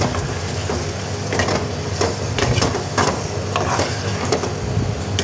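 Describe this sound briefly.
A spatula stirring and scraping sliced capsicum, tomato and spices around a metal pan, in irregular scrapes and knocks, over a low sizzle of frying.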